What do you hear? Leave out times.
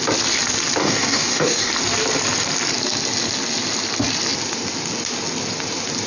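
Mustard seeds spluttering with sharp pops in hot coconut oil in a frying pan.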